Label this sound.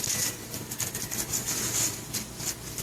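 cat eating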